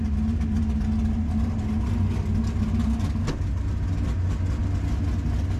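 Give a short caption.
1964 Chevelle drag car's race engine idling, heard from inside the cabin as a loud, steady, low-pitched idle.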